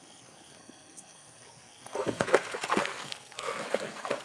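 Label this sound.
fish splashing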